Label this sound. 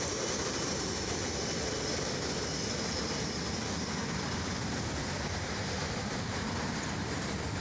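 jet airliner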